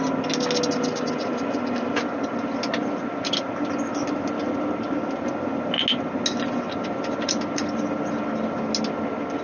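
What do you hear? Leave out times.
Scattered clicks, knocks and light scrapes of small hardware being handled: a cordless drill, a black iron floor flange on a plywood board and a white PVC elbow.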